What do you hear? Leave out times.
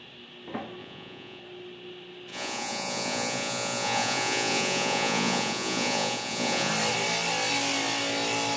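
Table saw ripping a long painted wooden board.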